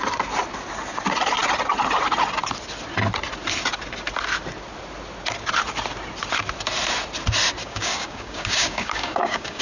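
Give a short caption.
Sheets of card and paper handled on a cutting mat: scattered rustling, sliding and light taps as pieces are picked up, shuffled and set down, with a few sharper clicks.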